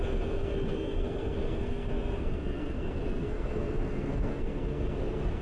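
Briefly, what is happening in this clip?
Motorcycle engine running at a steady cruise, heard from a bike-mounted camera with wind rumble on the microphone.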